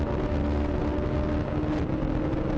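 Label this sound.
race car engine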